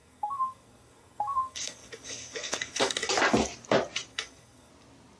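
Two short rising two-note beeps from the Samsung HMX20 camcorder's touchscreen as menu options are tapped, followed by a couple of seconds of handling noise: clicks, knocks and rubbing as the camcorder is moved.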